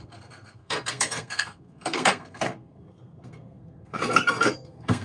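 Dishes and cutlery clinking and clattering as a dishwasher is unloaded, in three short bursts of knocks with quieter gaps between, a few clinks ringing briefly in the last.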